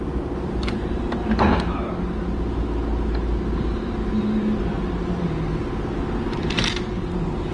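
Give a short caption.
Hard metal clinks and knocks as an oil filter is set into a steel bench vise and tools are handled on a metal workbench, a few short clatters over a steady background hum.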